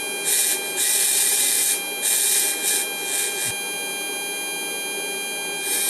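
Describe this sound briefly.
Kollsman servo altimeter under test: a steady electrical hum with a couple of short spells of whirring from its AC servo motor and gear train as it drives the pointer and counter drums, with light clicks scattered through.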